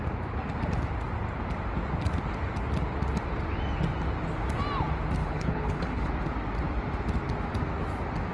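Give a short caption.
Outdoor ambience of a soccer match: a steady low background rumble, with faint distant shouts from players and scattered sharp clicks.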